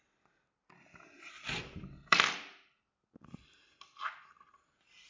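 Close handling noise from a hand working LEGO pieces: rustling with a dull thunk about two and a half seconds in, then a few lighter clicks, as a LEGO minifigure is set onto a LEGO-brick scale.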